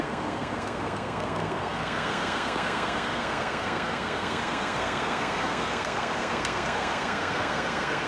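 Steady road traffic noise of a city street, an even hum of passing vehicles.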